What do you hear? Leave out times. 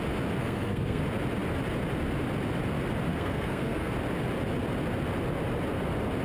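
Steady rush of air over the camera microphone during a wingsuit flight, an even hiss without change.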